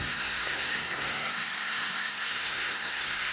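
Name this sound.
robot motors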